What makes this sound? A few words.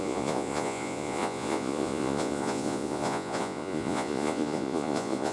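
train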